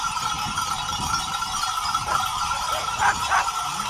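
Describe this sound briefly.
Many bells on a running flock of Sarda sheep, jingling and clanking without pause.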